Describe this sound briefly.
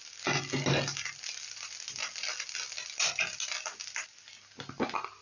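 Egg fried rice sizzling as it is stir-fried and tossed in a nonstick pan, with scraping and several loud knocks against the pan.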